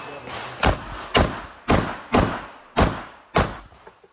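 Six pistol shots from a small carry-size handgun, about two a second, each followed by a short echo. They are the final string of a shooting stage, just before the unload command.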